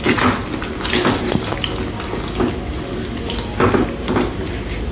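Silicone spatula stirring paneer cubes through thick gravy in a pan, a handful of brief, irregular stirring sounds.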